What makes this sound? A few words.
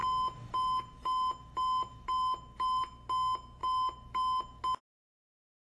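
alarm clock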